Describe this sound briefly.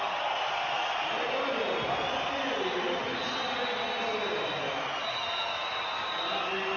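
A commentator talking over the steady noise of a crowd of spectators at a swimming race.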